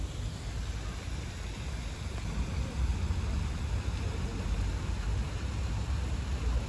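Steady rush of water splashing from a tiered fountain, with a low, uneven wind rumble on the microphone underneath.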